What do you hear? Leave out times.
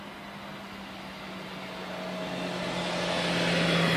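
A motor vehicle approaching.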